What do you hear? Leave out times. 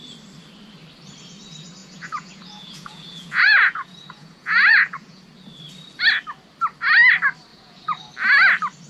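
Small frog (nhái) calling.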